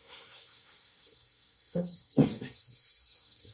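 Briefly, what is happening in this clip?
Crickets chirping in a steady high trill that does not let up.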